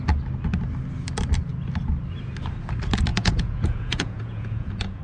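Irregular sharp clicks and knocks of a camera being handled and repositioned, bunched about one and a half seconds in and again around three seconds, over a steady low hum.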